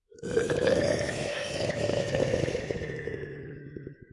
Monster Moan Groan Growl 2
beast, beasts, creature, creatures, creepy, dnd, dragon, dragons, dungeons, dungeonsanddragons, fantasy, growl, growls, horror, monster, noises, podcast, processed, rpg, scary, scifi